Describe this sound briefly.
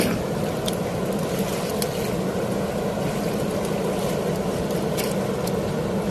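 Steady rushing of a fast river current against a small wooden boat's hull, with a few faint clicks.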